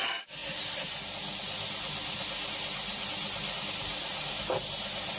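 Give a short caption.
A metal-cutting chop saw running and cutting through 12 mm square steel bar.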